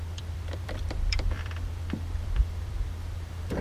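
Fishing reel being wound in, giving a scattered run of light clicks and ticks, with a quick rattle of ticks about a second in.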